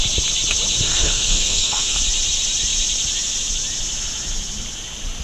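Steady, high-pitched chorus of insects trilling in the trees, with a low rumble and a few faint ticks beneath it.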